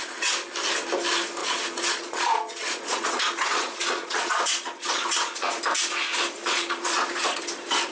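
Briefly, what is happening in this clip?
Steel hand trowel scraping and tapping on wet cement mortar while a floor bed is spread and levelled. It makes a rapid, irregular run of metallic scrapes and clinks.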